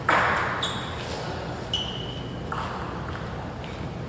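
Sneakers squeaking briefly on a rubber sports floor, a few short high squeals, with a short burst of noise about a third of a second in.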